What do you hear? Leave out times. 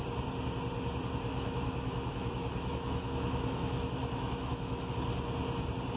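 Steady engine drone with a constant hum, mixed with the hiss and crackle of several arc welders working on steel beams.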